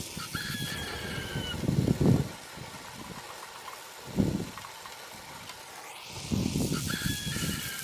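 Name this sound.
rooster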